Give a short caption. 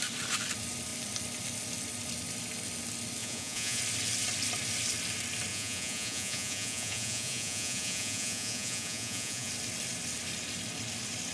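Food sizzling as it fries in a pan.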